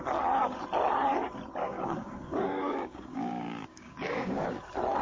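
Wild animals growling and bellowing during a lion–Cape buffalo fight: a rapid run of rough, pitched calls, two or three each second.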